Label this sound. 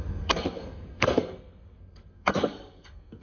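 gunshots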